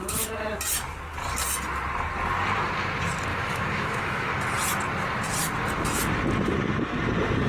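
Hand shears snipping and rubbing through a sheep's thick curly fleece, with short crisp cuts at irregular intervals. A steady low engine hum runs underneath.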